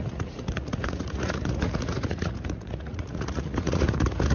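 Nylon tent fabric heard from inside the tent, giving a dense, irregular patter and crinkle.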